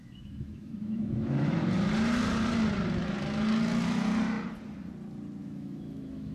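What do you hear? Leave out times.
A motor vehicle driving past.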